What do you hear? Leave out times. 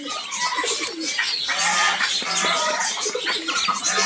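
A cage full of baby chicks peeping continuously in many overlapping high chirps, with lower, longer calls now and then.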